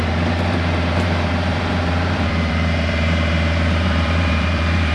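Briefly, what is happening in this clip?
Bobcat 430 mini excavator's diesel engine running steadily while the boom and bucket are worked.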